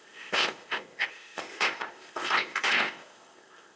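Rattling knocks and clunks of a Black and Decker Workmate 225's bamboo jaw being worked loose and lifted out of its steel frame so it can be moved to another width slot. A run of sharp knocks comes from about half a second in to about three seconds in, then it goes quiet.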